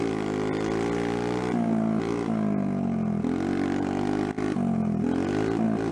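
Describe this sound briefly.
Small Honda 50cc single-cylinder four-stroke engine of a mini trail bike under way, its pitch rising and falling again and again as the throttle is opened and eased off.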